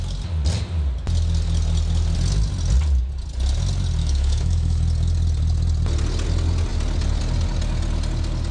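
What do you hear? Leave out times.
An old American car's engine starting.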